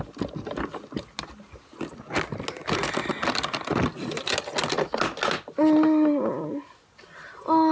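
Plastic lipstick tubes and makeup cases clicking and rattling against each other as they are sorted through in a large makeup box, for about six seconds. Near the end a voice hums two short, steady, held notes, the second starting just before the close.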